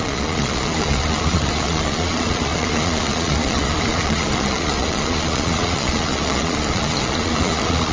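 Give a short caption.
Water pouring over a low weir-like waterfall and churning in the foaming pool below: a steady, rushing noise, heaviest in the low range.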